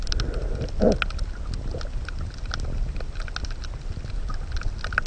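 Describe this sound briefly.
Muffled underwater sound picked up by a camera in a waterproof housing: a steady low rumble of moving water with a faint crackle, broken by about six brief swishing surges.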